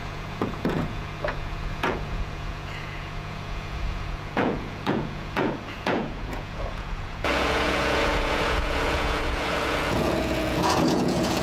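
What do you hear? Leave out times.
Concrete-forming work: a run of hammer blows on wooden concrete forms, a small gasoline engine running steadily, and wet concrete sliding out of a crane bucket into the forms.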